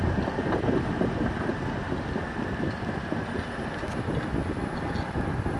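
Diesel engines of a bulldozer and a tracked excavator running with a steady, rough rumble.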